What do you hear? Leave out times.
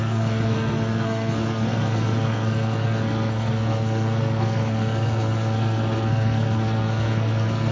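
CNC pneumatic oscillating knife cutting machine running as it cuts glass-fibre insulation: a steady mechanical hum with a strong buzzing tone that stays even throughout.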